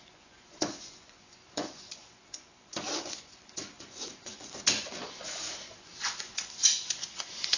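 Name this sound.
masking tape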